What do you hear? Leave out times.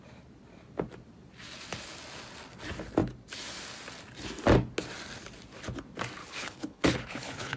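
Hands squeezing, poking and stretching slime: sticky crackling and sharp pops.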